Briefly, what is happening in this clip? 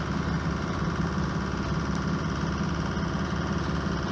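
A diesel railway engine running steadily at idle, close by, with a fast, even chug.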